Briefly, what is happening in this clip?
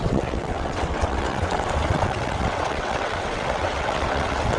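Wind rumbling and buffeting on the microphone.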